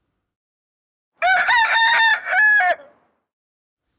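A rooster crowing once, a single cock-a-doodle-doo starting about one and a half seconds in and lasting about a second and a half. It serves as a daybreak cue, marking the move from night to morning.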